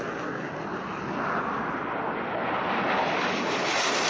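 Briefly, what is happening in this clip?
Panavia Tornado jet on a low pass.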